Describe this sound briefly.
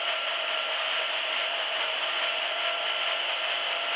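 Hanta Duster 300 rug-dusting machine running steadily as a rug is carried through it.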